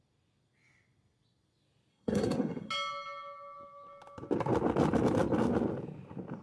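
Handful of rubber bouncy balls dropped into a clear plastic tub, starting about two seconds in, bouncing and clattering against the plastic and against each other in a dense rattle. Among the first impacts, a clear bell-like ring sounds for about a second and a half.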